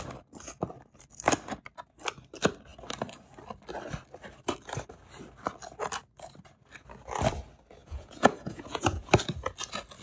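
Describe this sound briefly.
Cardboard box of a Lego set being handled and opened.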